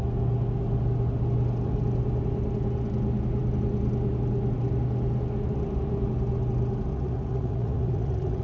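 Pickup truck cruising on a country highway, heard from inside the cab: a steady deep engine and road drone that holds even throughout.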